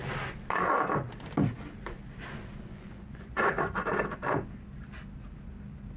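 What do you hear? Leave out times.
Hand handling of a small square and a torch on a mitre saw's metal table and fence: a few sharp knocks and light taps with short scraping rubs between quiet stretches.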